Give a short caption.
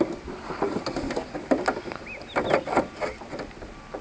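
Hard plastic parts of a hand-push seed planter clicking and knocking as they are handled and pushed into a slot in its clear plastic seed drum, in irregular clusters of clicks.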